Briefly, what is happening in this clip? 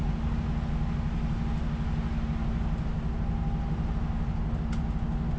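Isuzu Erga city bus heard from inside the cabin while driving: a steady drone of diesel engine and drivetrain, with a few held tones that shift now and then and a hiss of tyres on the wet road.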